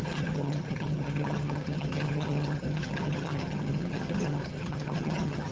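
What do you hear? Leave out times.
Old washing machine running.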